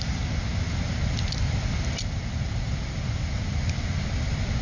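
A few small sharp clicks and cracks from the smashed iPod Touch's bent metal casing and cracked glass being pried open by hand, over a steady low rumble.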